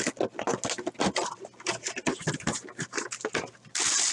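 Crinkling cellophane wrapping and cardboard trading-card packs clicking and rustling as a box of 2013 Panini Select baseball cards is unpacked by hand. About three and a half seconds in there is a longer, denser stretch of crinkling, like wrap being torn.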